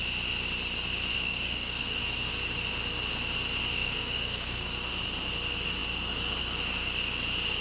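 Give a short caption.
F-15 fighter jet engines idling on the ramp: a steady, high-pitched jet whine over a rushing hiss.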